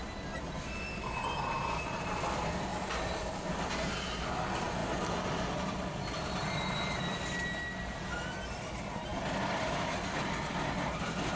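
Loaded coal train's hopper cars rolling past with a steady rumble of steel wheels on rail. Brief thin, high-pitched wheel squeals come and go, with a couple of sharp clanks.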